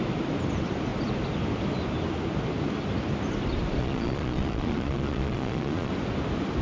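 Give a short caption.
Steady outdoor rushing noise, with faint high chirps now and then.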